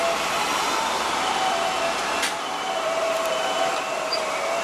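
Cab of a Tobu 8000 series electric train standing still, with a steady hum of onboard equipment and a few faint steady tones. About halfway through there is a sharp click, and the low rumble drops away at the same moment.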